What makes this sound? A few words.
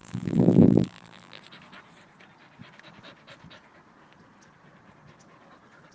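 dog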